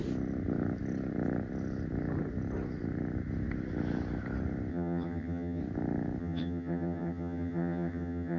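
Munchkin kitten purring steadily, a low pulsing rumble.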